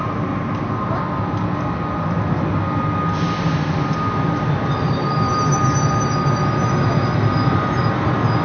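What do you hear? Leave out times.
Newag Griffin EU160 electric locomotive rolling slowly past along the platform with its train, getting louder as it comes alongside.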